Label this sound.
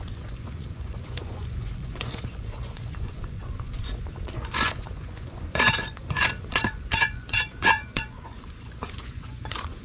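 ladle and pot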